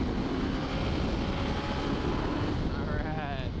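Yamaha R1 inline-four sport bike cruising steadily at highway speed, its engine under heavy, steady wind rush on the helmet-mounted microphone.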